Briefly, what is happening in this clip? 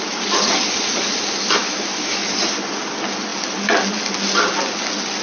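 Sliced onions and vegetable strips sizzling in oil in a metal karahi while a metal spatula stirs and scrapes them, in several short swishes.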